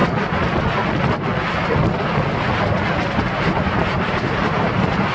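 Wind buffeting the microphone and water rushing and splashing around a banana boat towed at speed over the sea, a loud, steady rush with a heavy low rumble.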